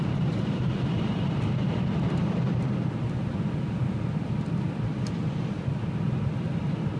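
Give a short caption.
Shinkansen running at about 290 km/h, heard inside the passenger cabin as a steady low rumble.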